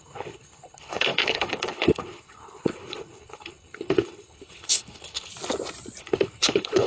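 Rustling and scattered light knocks of handling: a bundle of grass and a cloth bag on a motorbike being handled. The loudest rustle comes a little over half a second in, with a few sharper knocks later.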